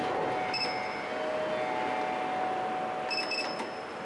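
KONE elevator car button panel beeping: quick high beeps about a second in, as the floor button is pressed, and another short run of beeps about three and a half seconds in, over a faint steady hum.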